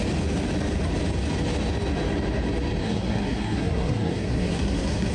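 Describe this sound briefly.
Freight train of covered hopper cars rolling past at close range: steady, loud noise of steel wheels running on the rails.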